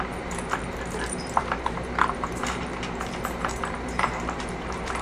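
Puppy nosing and pawing at a plastic dog puzzle toy: irregular light clicks and knocks of the plastic pieces being pushed and tapped.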